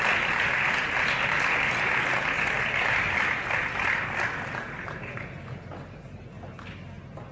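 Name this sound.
audience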